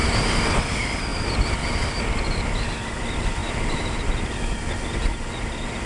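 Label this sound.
RC plane motor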